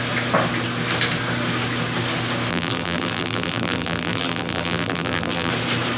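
Steady machine hum with a low drone and hiss, like an appliance or fan running, with a single sharp click about half a second in.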